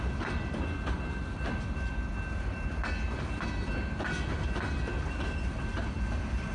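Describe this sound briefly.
Loaded freight hopper cars rolling past close by. Steel wheels click over the rail joints on a steady low rumble, with a thin high ring held throughout.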